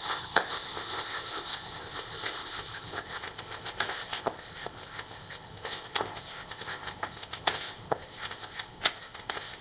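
Slotted wooden spatula scraping and knocking against a nonstick kadhai as thick, sticky milk-powder and condensed-milk dough is stirred without stopping: a fast, irregular run of clicks and scrapes over a low steady hum.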